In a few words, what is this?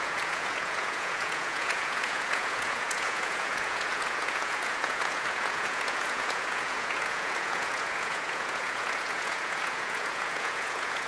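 audience applause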